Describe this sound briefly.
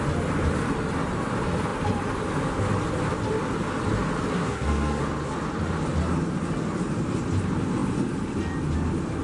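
ChME3 diesel shunting locomotive's engine running with a steady low rumble as the locomotive moves past, hauling a passenger coach.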